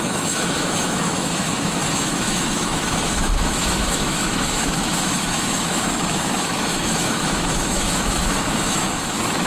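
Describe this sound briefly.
Airbus H145 helicopter running on the ground at idle, its twin turbines whining and main rotor turning.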